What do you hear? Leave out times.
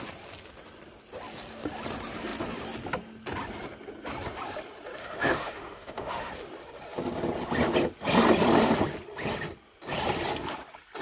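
RGT Rock Hammer RC crawler truck driving over dry leaves and through a shallow muddy creek: uneven crunching and rustling of leaves and splashing water in short surges, with the truck's electric motor and gears running under it.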